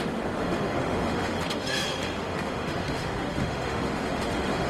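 City tram running along street rails through a junction: a steady rumble of wheels on track mixed with street noise. About one and a half seconds in, a short bell ring.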